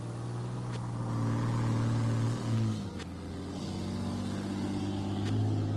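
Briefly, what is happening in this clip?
Pickup truck engine revving hard under load as its tires spin in soft beach sand while the truck struggles to get out.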